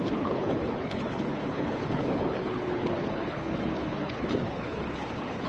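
Steady rushing rumble of wind buffeting the microphone and the Inmotion V11 electric unicycle's new Chao Yang H666 tyre rolling over rough asphalt while riding, with a few faint clicks.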